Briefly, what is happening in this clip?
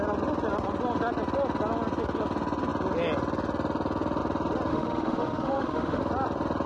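A mini bike's Predator Ghost 212cc single-cylinder four-stroke engine running steadily while riding, at a fairly even pitch and level.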